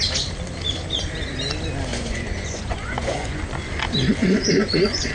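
Small birds chirping and calling with short, high notes over open rice paddies, over a steady low rumble. About four seconds in comes a brief, louder burst of lower, wavering sound.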